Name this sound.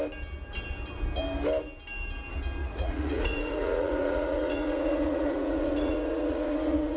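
train whistle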